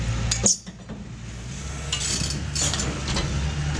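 Indeco ISS 10/20 hydraulic steel shear on an excavator cutting the rusted steel wall of a tank: metal clinks and snaps over the machine's steady engine hum. A sharp crack comes under a second in, then the hum briefly drops away before returning.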